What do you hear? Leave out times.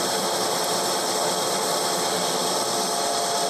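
TOS SN63B lathe taking a turning cut on a metal wheel hub, the carbide insert cutting steadily and throwing sparks.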